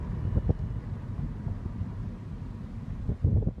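Wind buffeting the microphone over the low rumble of a moving car, with two stronger gusts, one early and a louder one near the end.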